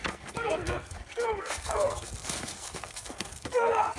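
Running footsteps crunching on a gravel driveway, a quick run of footfalls broken by short shouts.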